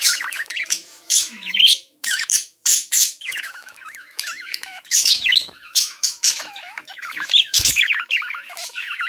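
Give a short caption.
Budgerigar chattering and warbling at its reflection in a mirror, in bursts with short pauses, mixed with many sharp clicks.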